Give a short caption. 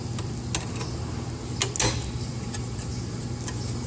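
A screwdriver turning a black screw out of an HP LaserJet 4250's swing plate, heard as scattered small clicks and metallic ticks.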